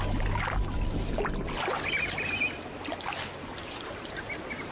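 Light water splashing and dripping, with small scattered clicks of twigs, as a platypus gathers sticks and leaves for its nest.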